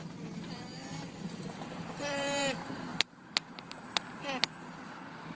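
Steady low road and engine noise inside a moving minivan's cabin. About two seconds in there is a loud, half-second pitched hum-like call, and a little later a short call falling in pitch, with a few sharp clicks in between.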